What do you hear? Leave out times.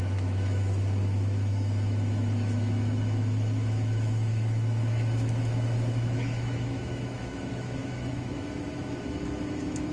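Boeing 737 jet engines running from inside the passenger cabin while the airliner taxis: a steady low hum with a whine of several tones.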